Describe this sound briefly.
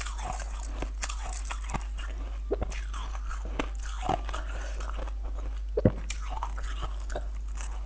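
Ice cubes being bitten and chewed, a dense run of irregular crisp crunches and cracks close to a clip-on microphone, over a steady low hum.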